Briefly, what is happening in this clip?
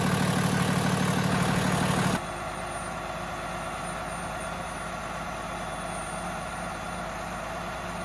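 2013 Freightliner M2 dump truck's 300-horsepower Cummins diesel idling steadily.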